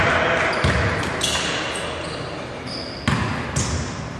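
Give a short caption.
Basketball bouncing on a hardwood gym floor, a few echoing bounces at a time as the shooter dribbles before free throws, with voices in the hall.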